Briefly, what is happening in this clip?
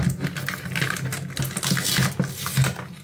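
Small plastic toy pieces handled and clicking.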